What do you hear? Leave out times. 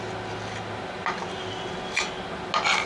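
Thin metal spatula tool scraping and tapping against a bowl while scooping out alcohol-dampened, clumped pressed powder: scattered light clicks and taps.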